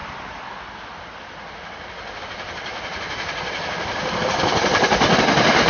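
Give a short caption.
Passenger trains passing at speed, with the rolling rumble of wheels on rail.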